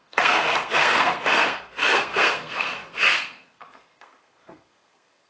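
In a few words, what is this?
reciprocating saw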